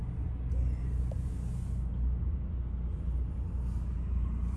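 Car driving, heard from inside the cabin: a steady low engine and road rumble, with a fainter tyre and traffic hiss that swells and fades a few times.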